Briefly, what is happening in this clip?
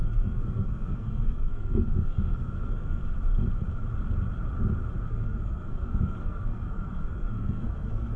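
Small engine running steadily under way, with a constant whine and wind rumbling on the microphone.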